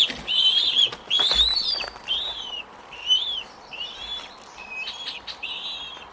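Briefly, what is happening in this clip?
Bald eagles calling at the nest.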